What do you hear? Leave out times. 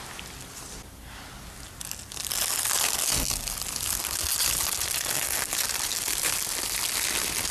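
Gloved hands kneading a soft potato-and-flour dough in a glass bowl: sticky squelching and crackling from the dough and gloves.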